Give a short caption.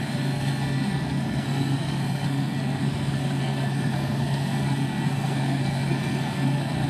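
New Holland CX8070 combine harvester running steadily while cutting barley: its engine and threshing machinery make a constant low drone with steady high whining tones over it.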